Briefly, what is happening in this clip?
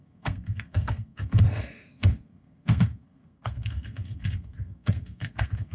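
Typing on a computer keyboard.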